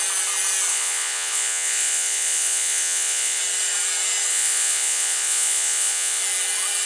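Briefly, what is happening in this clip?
Pneumatic impact wrench running almost without a break, hammering on the threaded rod of a sleeve-installing tool to press a cylinder repair sleeve into an engine block bore.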